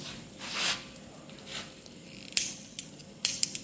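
A hand-held lighter clicking about six times in quick succession in the second half as it is struck to light a stick firework, after a few soft handling rustles.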